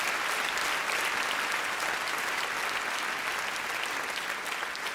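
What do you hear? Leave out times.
Concert-hall audience applauding.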